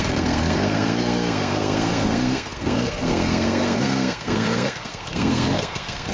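KTM two-stroke enduro motorcycle revving in repeated bursts while climbing a steep dirt slope, its pitch rising and falling several times with short drops between the bursts.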